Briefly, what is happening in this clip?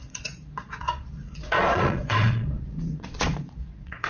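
Hands squishing and stretching soft slime: sticky crackling and tearing sounds in short, irregular bursts.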